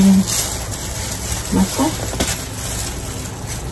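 A few brief spoken words, with a single sharp click about two and a half seconds in, over a steady low hum.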